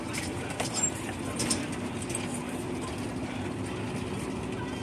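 Scania truck engine running steadily as the truck drives over a rough quarry track, heard inside the cab, with a few short rattles and knocks in the first two seconds.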